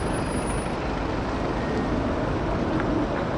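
Steady road traffic noise: vehicles running on a wet road, with no single event standing out.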